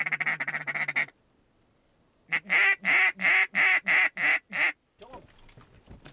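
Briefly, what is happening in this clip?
Hand-held duck call blown to imitate a mallard hen: a short blast, a long held quack.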